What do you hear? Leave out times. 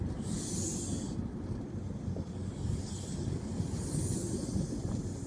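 A Class 43 HST power car's MTU 16-cylinder diesel engine pulls away under power with a steady low note.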